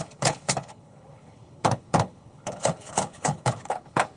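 Hammer tapping a metal roof shingle's bent lip back into place: about a dozen sharp knocks in irregular groups, with a pause of about a second shortly after the start.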